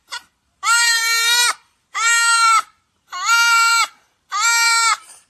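Goat kid bleating over and over, five long cries about a second apart, each held at an even pitch. It is crying in pain as its fly-strike wound is treated, because the treatment burns.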